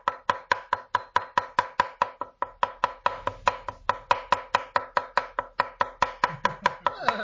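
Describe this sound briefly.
A heavy cleaver is mincing raw beef for laab on a thick round wooden chopping block.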